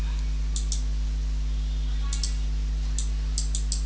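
Computer mouse clicking about eight times, some clicks in quick pairs, over a steady low electrical hum.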